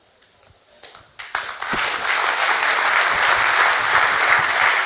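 Audience applauding: a few single claps, then the room breaks into steady applause about a second in.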